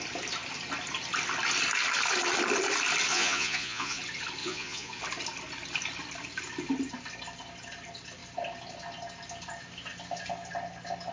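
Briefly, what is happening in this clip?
1996 Universal Rundle Atlas toilet flushing.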